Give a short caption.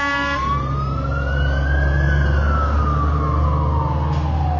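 Fire engine responding.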